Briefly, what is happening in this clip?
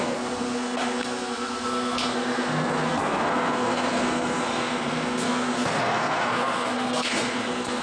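Hydraulic unit of a Steinex Igloo 480 stone splitter humming steadily. A few times the blade comes down and splits limestone blocks with loud cracking, amid repeated knocks of stone on the machine's steel table.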